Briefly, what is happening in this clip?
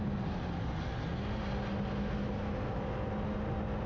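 Yamaha R15M motorcycle's single-cylinder engine running under way, its note rising and falling slowly as the rider speeds up and eases off, over a steady rush of wind on the microphone.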